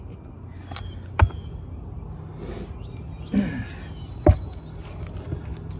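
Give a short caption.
Axe blows striking and splitting knotty, crotchy red maple firewood rounds.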